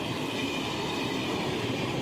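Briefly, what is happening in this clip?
Express passenger train of red coaches, behind a WAP7 electric locomotive, passing close by at speed: a loud, steady rush of wheels on rail.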